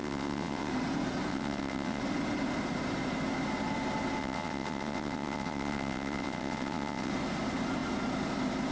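Heavy diesel engine of a mining dump truck idling steadily with a smooth, even hum and a faint steady high whine over it.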